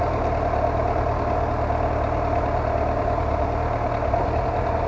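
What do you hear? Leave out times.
Motorcycle engine running at low, steady revs.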